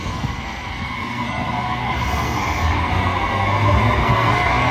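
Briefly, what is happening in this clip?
JR Kyushu 817 series and 813 series electric multiple unit pulling out of the station, its electric traction motors whining and rising in pitch as it accelerates over a growing rumble of wheels on rail.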